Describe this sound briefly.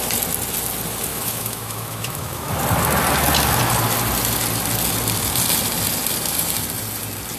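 Chicken thighs sizzling on the grates of a gas grill: a steady hiss with scattered small pops and crackles.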